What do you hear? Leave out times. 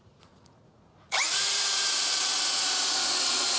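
Yasuka YID318 brushless cordless drill driving an 8 cm hex-head screw into mahogany in screwdriving mode.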